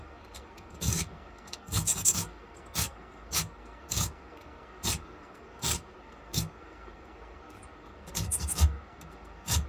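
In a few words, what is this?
metal filing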